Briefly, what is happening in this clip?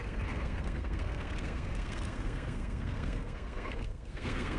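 Wind buffeting the camera microphone and tyres running over a dirt trail as a mountain bike descends at speed, a loud, continuous rumble with a few brief dips.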